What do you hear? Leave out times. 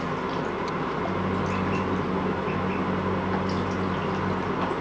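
Bathwater splashing and dripping as ducklings paddle through it, with many small, sharp splashes.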